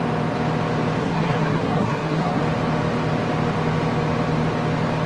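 Steady mechanical hum: a constant low tone with a hiss over it, unchanging throughout.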